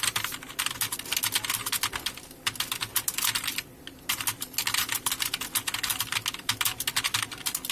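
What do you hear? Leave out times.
Fast, continuous typing on a computer keyboard: a rapid run of key clicks with a few short pauses, over a low steady hum.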